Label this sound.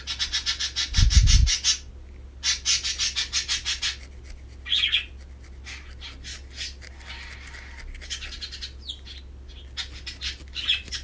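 felting needle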